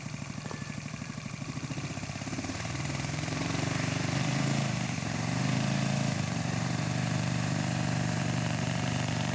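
Enya 240 V-twin four-stroke model aircraft engine idling with a slow, even beat, then throttled up over about two seconds and running at a higher speed that wavers briefly before settling.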